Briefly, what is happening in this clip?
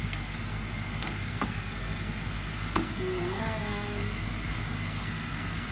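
Wooden spatula stirring chicken pieces in a simmering soy-sauce broth in a pan, with scattered light taps and scrapes of the spatula against the pan over a steady low hum.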